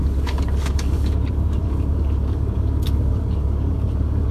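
Steady low rumble inside a car cabin, with a few brief light clicks and crackles about half a second to one and a half seconds in, and once more about three seconds in.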